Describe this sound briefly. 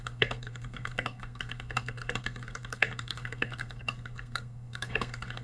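Continuous typing on an Idobao ID80 mechanical keyboard fitted with stock pre-lubed Gateron Cap Yellow linear switches and cubic keycaps. It is a quiet, rapid, irregular stream of key clacks, with occasional louder strokes.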